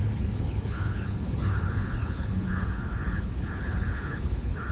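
A bird calling outdoors, five short pitched calls of about half a second each, one after another starting about a second in, over a steady low background rumble.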